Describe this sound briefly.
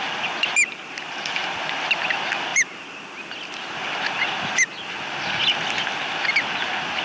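Ospreys chirping at the nest while a chick is fed.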